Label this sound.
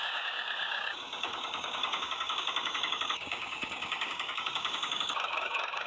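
engine sound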